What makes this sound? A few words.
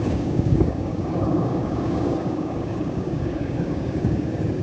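ocean waves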